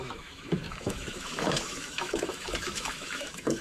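Irregular knocks and splashes from handling on a small fishing boat's deck, with water trickling in the background.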